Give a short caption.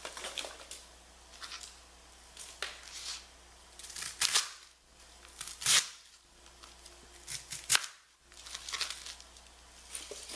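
Chef's knife cutting through raw cabbage heads on a cutting board: about twenty sharp, irregularly spaced cracks as the blade splits the crisp leaves and core and knocks against the board.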